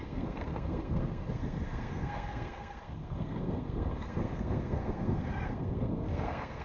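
Wind buffeting the camera microphone over the steady rumble of a Kona Process 134 mountain bike rolling fast down a dirt trail, with a few light clicks from the bike.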